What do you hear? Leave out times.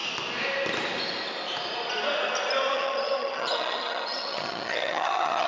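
Basketball game in a gym: players' voices shouting and calling, echoing in the hall, over the ball bouncing on the court floor.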